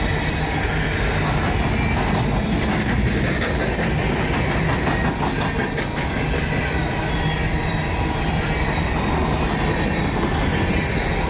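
Empty steel coal hopper cars rolling past close by: a steady rumble of wheels on rail, with a run of clicks over rail joints in the middle and a faint high wheel squeal at times.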